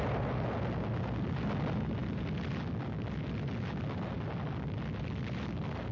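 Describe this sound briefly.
Atomic bomb explosion on an early-1950s newsreel soundtrack.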